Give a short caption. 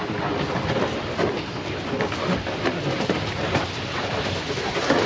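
Wicker toboggan on wooden runners sliding fast down a wet tarmac street: a steady, rough grating rumble of the runners on the road.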